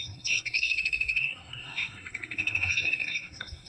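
Birds calling: a rapid trill repeated about once a second, with higher chirps over it.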